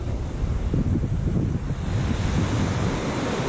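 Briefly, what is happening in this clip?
Waves breaking and washing up a sandy beach, swelling and easing in surges, with wind rumbling on the microphone.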